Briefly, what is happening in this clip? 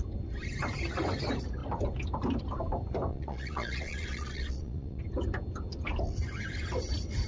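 Fishing reel being wound in repeated spurts as the rod is pumped, bringing up a heavy fish from the bottom, with small clicks from the reel and rod handling over a low steady rumble.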